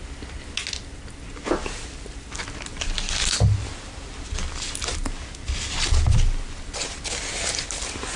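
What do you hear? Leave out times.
Paper food wrapper and napkin crinkling and rustling in short, irregular crackles close to the microphone while a biscuit is put down and handled, with a couple of soft thumps.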